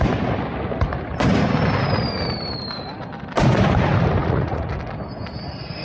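Aerial firework shells bursting close overhead: four bangs, the loudest about three and a half seconds in, each trailing off in a long rolling echo. A thin high whistle falls in pitch between the second and last bursts, and another begins near the end.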